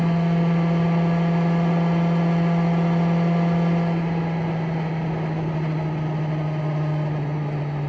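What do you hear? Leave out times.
BMW S1000XR's inline-four engine pulling in sixth gear at low revs.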